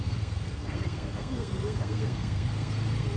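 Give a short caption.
Road traffic in a jam of lorries and motorcycles: engines running steadily.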